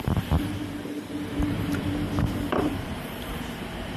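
Plastic fog lamp housing and bulb being handled, giving a few sharp clicks and knocks, the loudest about two-thirds of the way through, over a steady low hum.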